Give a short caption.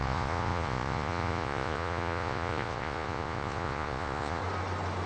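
Crawler bulldozer's diesel engine running steadily under load with a deep, even drone.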